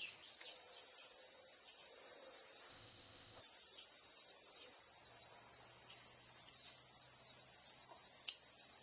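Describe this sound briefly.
Steady, high-pitched insect chorus that jumps up and down in level a few times, with a few faint clicks.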